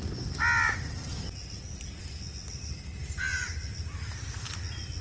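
A crow cawing twice, once about a second in and again about three and a half seconds in.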